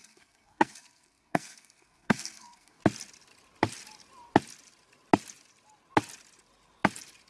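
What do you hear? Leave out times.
A large knife blade chopping into a slender wooden sapling.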